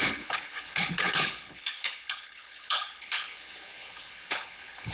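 Dishes, glasses and cutlery clinking as they are handled at the sink and loaded into a dishwasher rack: a cluster of sharp clinks in the first second and a half, then single clinks about three and four and a half seconds in.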